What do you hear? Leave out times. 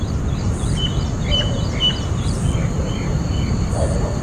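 Small birds giving short, high chirps and brief trills, scattered and irregular, over a steady high hiss of background noise.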